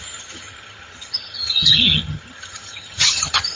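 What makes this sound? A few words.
bird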